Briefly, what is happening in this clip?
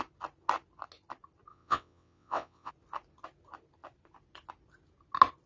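A chunk of white chalky clay being bitten and chewed.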